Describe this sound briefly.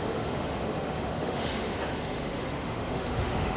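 Rheem Prestige RAPM048 condensing unit running, giving a steady low mechanical hum.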